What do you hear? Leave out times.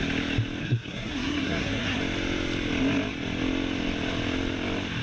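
KTM enduro motorcycle with an FMF exhaust riding off-road, the engine note rising and falling with the throttle and dropping briefly a few times as the rider comes off the gas.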